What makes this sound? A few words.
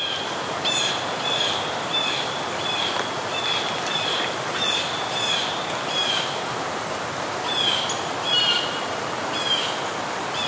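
bird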